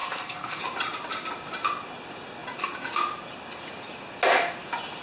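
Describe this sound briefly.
Light metallic clicks and ticks from work on a lawnmower engine.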